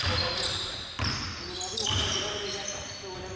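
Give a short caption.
Basketball bouncing on a wooden gym floor in live game play, with many sharp knocks and players' indistinct voices calling out in a large gym.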